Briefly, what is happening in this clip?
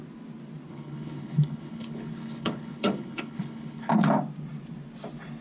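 Scattered knocks and clicks of metal parts being handled as a narrowboat's stern gland housing is worked back along the propeller shaft, over a low steady hum.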